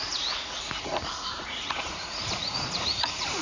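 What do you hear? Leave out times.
Outdoor forest ambience: small birds chirping repeatedly over a steady high hiss, with a few sharp clicks or snaps.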